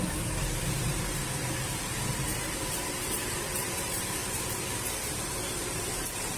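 Handheld hair dryer running steadily, an even rush of air with a faint motor whine.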